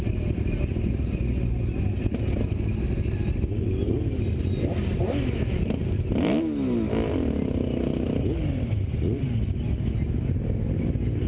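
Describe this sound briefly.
Motorcycle engines running and revving up and down as a Suzuki DR-Z400 supermoto rides off with a group of sport bikes, its engine pitch rising and falling several times.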